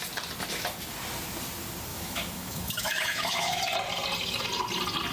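A drink poured from a bottle into a glass mug over ice cubes, the steady splashing pour starting about two and a half seconds in.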